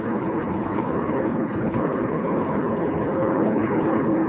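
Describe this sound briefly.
Electric trolling motor running steadily, a constant hum with several fixed tones over a noisy wash, moving the boat slowly.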